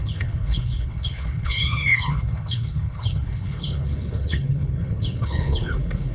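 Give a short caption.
Two-month-old Persian kittens mewing: a handful of high meows that rise and fall in pitch.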